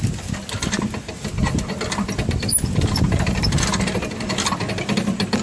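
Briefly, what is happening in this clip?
Winch lowering a John Deere STX46 riding mower down metal ramps off a pickup bed.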